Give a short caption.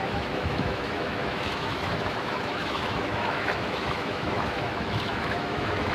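Ocean surf washing through shallow water: a steady rush of breaking and swirling waves.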